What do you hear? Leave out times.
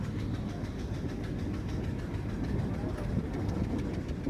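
Passenger train running steadily at speed, heard from an open coach doorway: the wheels clatter over the rails under a continuous loud rumble.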